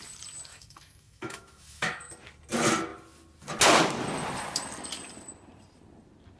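A single pistol shot about three and a half seconds in, sharp and dying away over about a second and a half. A few softer knocks come before it.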